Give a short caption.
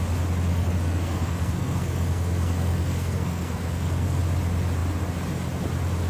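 Car ferry Harukaze under way.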